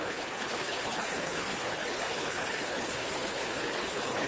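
Steady rush of a fast, shallow mountain river running over rocks and rapids.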